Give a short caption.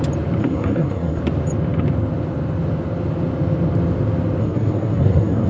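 Car driving on a wet road, heard from inside the cabin.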